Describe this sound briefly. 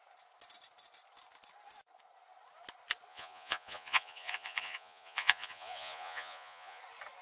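Scattered light clicks and taps of a plywood cabinet and its hinged lid being handled.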